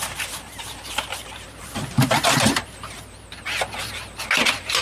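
Hands working at a plastic compact powder case that is hard to open: faint rustling and tapping, a louder scuffle about two seconds in, and two sharp plastic clicks near the end.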